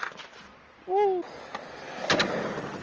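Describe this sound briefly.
Skateboard wheels rolling on concrete, broken by a series of sharp board pops and landings, the deck and wheels cracking down on the concrete several times.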